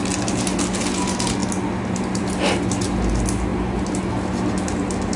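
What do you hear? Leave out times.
Thin plastic geladinho bag crinkling and crackling in irregular little clicks as its neck is twisted and knotted by hand.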